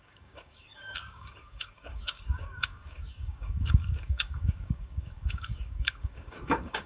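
A person chewing a mouthful of juicy Dekopon mandarin close to the microphone: a string of sharp, wet mouth clicks and smacks over soft low chewing thumps.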